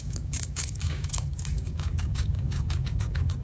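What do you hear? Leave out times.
Guinea pig biting and chewing a slice of green bell pepper: crisp crunching clicks come in clusters with short pauses between, over a steady low hum.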